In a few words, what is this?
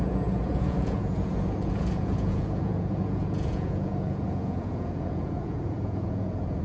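bus engine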